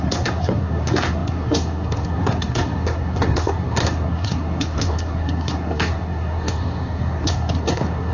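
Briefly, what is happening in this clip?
Mahjong tiles clicking and clacking in quick, irregular succession as they are picked up, set down and knocked together on the table, over a steady low hum.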